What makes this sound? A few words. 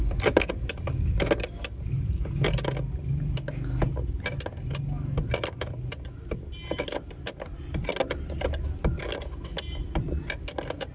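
spanner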